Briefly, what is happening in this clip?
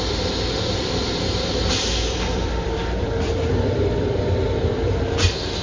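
Long Island Rail Road M7 electric railcar rumbling along, heard inside its restroom, while the toilet flushes.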